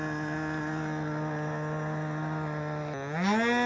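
OS Engines .10 FP two-stroke glow engine running at a steady speed, then revving up quickly to a higher, louder pitch about three seconds in.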